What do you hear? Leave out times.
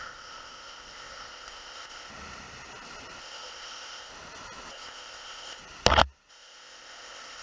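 Steady rushing of a flooded, muddy creek heard from a whitewater canoe running down it, with a few dull low thumps from the paddling.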